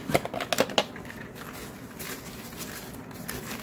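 Small cosmetic samples and their packaging being handled and taken out of a bag: a quick run of light clicks and taps in the first second, then only a few faint handling ticks.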